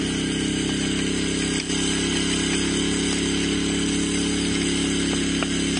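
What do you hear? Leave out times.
Small petrol engine running steadily.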